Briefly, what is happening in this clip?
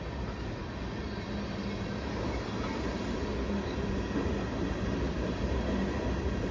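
Empty railroad tank cars of a freight train rolling past close by: a steady noise of steel wheels running on the rails.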